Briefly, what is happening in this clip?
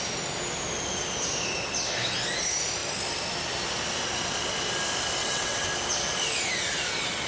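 Motor whines from shop power tools over steady workshop noise. The whines sweep in pitch.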